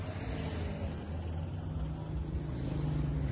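Road traffic: car engines running in slow traffic close by, with wind buffeting the microphone. A low engine hum strengthens and rises slightly in pitch near the end. A brief dropout comes just after the start.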